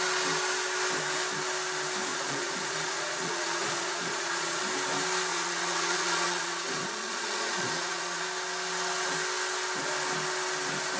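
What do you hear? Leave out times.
CNC engraving machine at work: the spindle runs at a steady whine while a fine engraving bit cuts lettering into a glossy black sheet.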